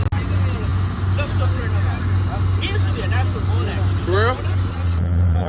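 Boat engine running with a steady low drone, under people talking in the background.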